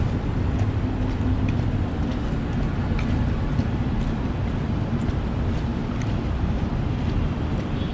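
Steady city ambience: a low rumble of street traffic mixed with wind on the microphone, with scattered faint ticks.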